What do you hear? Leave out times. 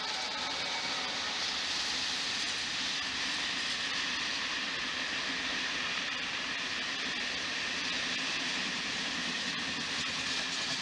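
Freight train hauled by a Renfe class 251 electric locomotive passing close by: its wheels and wagons make a loud, steady rolling rush.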